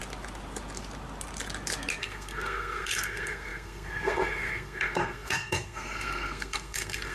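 Eggs being cracked on a glass mixing bowl: sharp taps of shell on glass, the loudest a close pair a little past halfway, with lighter clicks and the crackle of shell being pulled apart.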